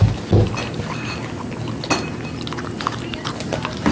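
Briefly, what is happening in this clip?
A puppy crunching dry kibble from a plastic bowl: many small sharp crunches and clicks.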